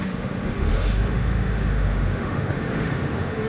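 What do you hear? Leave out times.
Diesel truck engines running at low speed as two trucks inch past each other.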